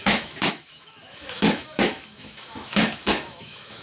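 Boxing gloves striking focus mitts: three quick two-punch combinations, each a pair of sharp smacks about a third of a second apart, landing roughly every second and a third.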